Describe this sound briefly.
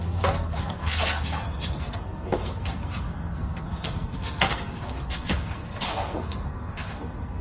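Training blades knocking together in irregular, scattered sharp clacks as the two fighters spar, with feet shuffling on the ground between strikes.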